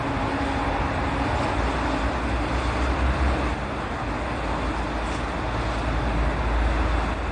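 A vehicle running steadily: a continuous low rumble with running noise, and a faint pitched hum that fades out about a second in.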